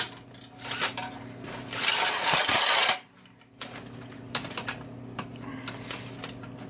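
Electric drill spinning a long 1-inch paddle bit down inside a Harley stock exhaust pipe, the bit grinding and rattling through the ceramic catalytic converter core in repeated bursts of metallic scraping over the steady hum of the drill. The drill stops for about half a second near the middle, then runs on.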